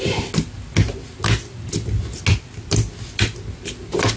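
Sticky slime being squeezed and kneaded by hand, giving a string of short sharp clicks and pops, about two a second.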